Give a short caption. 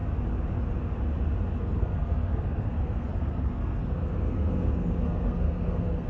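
Daewoo FX116 bus heard from inside the cabin, cruising through a road tunnel: a steady low engine drone mixed with road and tunnel noise.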